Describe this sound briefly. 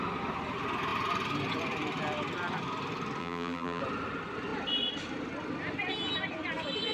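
Vehicle horns honking in street traffic.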